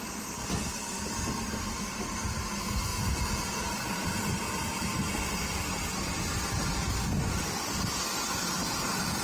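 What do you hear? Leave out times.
GWR 4575-class small prairie tank steam locomotive 5553 hissing steam while moving slowly alongside the platform.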